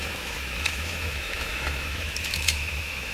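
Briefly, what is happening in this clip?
Scattered light clicks and taps of wooden tongs and food being laid on the grate of a small stainless-steel portable gas grill, over a steady low rumble.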